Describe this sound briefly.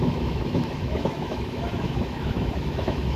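Train running at speed, heard from on board.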